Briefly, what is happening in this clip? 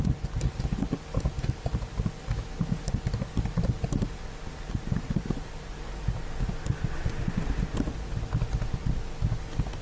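Computer keyboard being typed on in irregular runs of taps, over a steady low hum.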